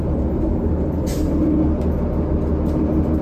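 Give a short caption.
Interior of a New Flyer D40LFR diesel transit bus: its Cummins ISL inline-six engine running steadily with a low hum.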